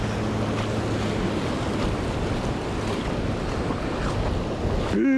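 Ocean surf breaking and washing up the beach, with wind buffeting the microphone. A low steady hum under it stops about halfway through.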